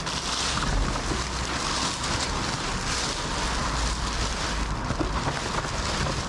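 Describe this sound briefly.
Clear plastic sheeting and plastic bags crinkling and rustling, with paper rustling among them, as hands dig and push through a bin full of them.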